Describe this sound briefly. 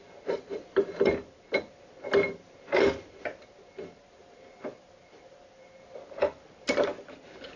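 Irregular metallic clunks and clicks as a 1.5-inch cold-rolled steel round bar is slid along the vise of a small horizontal metal-cutting bandsaw and the vise is clamped on it with its screw handle.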